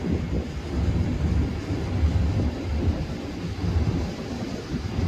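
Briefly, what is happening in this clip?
Airbus A330 airliner's twin jet engines running at taxi power: a continuous deep rumble that rises and falls, with a faint steady high whine over it.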